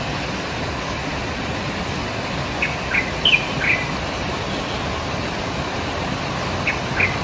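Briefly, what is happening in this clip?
Steady rush of a fast-flowing, swollen river.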